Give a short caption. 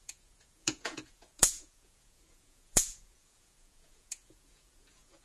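Fi-Shock Ultra Shock SS-4000 electric fence charger's high-voltage pulses sparking across a gap between two screwdrivers on its fence and ground terminals.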